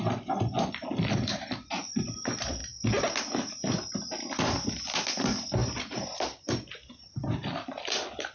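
Cardboard shipping box being opened by hand: packing tape peeled off and the flaps pulled open, giving irregular crackling, scraping and knocking of cardboard.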